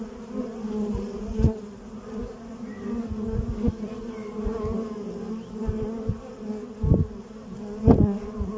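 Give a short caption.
Honey bees buzzing at a hive entrance: a steady, low wingbeat hum from many bees flying in and out, with brief louder moments and soft low knocks scattered throughout.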